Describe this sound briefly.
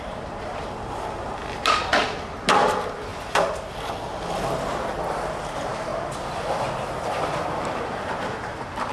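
Skateboard wheels rolling on pavement, broken by sharp clacks of the board popping and landing.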